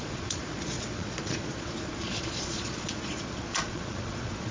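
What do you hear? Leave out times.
Orange glitter slime squeezed and stretched by hand, squelching with sharp clicking pops.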